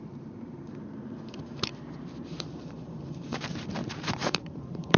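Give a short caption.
Ford Mondeo Mk3 heard from inside the cabin while driving.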